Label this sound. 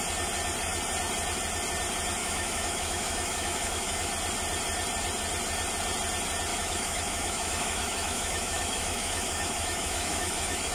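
diesel locomotive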